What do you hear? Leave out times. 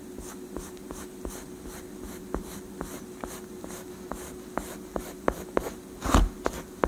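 Pencil scratching on sketchbook paper in quick, short shading strokes, over a steady low hum.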